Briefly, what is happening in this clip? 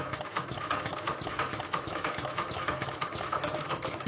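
Single-cylinder diesel engine turning over with a fast clattering rhythm that grows louder, tried out after its fuel injection pump, which was not delivering diesel, had its clogged delivery valve cleaned and refitted.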